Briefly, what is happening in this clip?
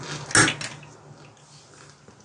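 Eggs being cracked one after another on the rim of a plastic bowl: a series of sharp cracks and taps of eggshell, with shells knocked and set down between them.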